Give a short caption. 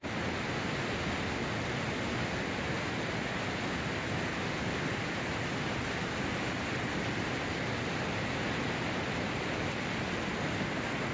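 Water pouring over a weir in heavy flow: a loud, steady rush of white water.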